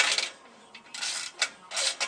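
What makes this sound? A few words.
ratchet wrench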